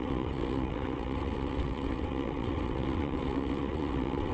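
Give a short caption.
Steady wind and road noise from riding a bicycle, rushing over the microphone.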